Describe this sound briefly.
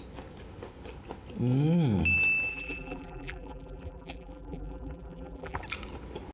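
Biting and chewing an ice cream bar with a crunchy KitKat chocolate coating: small crisp crunching clicks.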